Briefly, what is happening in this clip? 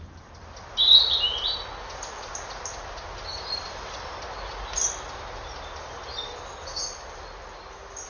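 Birds chirping over steady, faint outdoor background noise.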